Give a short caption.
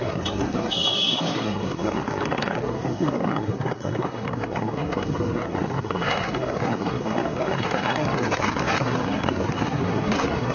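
Motorcycle being ridden on a road, its engine running under heavy wind noise on the microphone.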